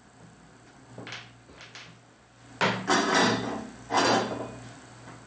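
Handling noises at a soldering bench: a few faint clicks, then two louder scraping clatters about two and a half and three and a half seconds in, over a low steady hum.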